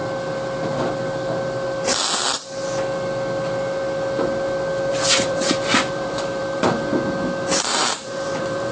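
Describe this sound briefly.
ARCCAPTAIN MIG200 MIG welder laying short tack welds along the seam of a sheet-metal patch panel.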